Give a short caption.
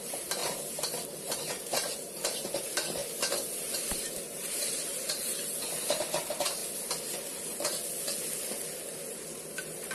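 Scrambled egg and diced tomato sizzling in a hot wok, with a metal spatula stirring and scraping against the wok in frequent quick strokes.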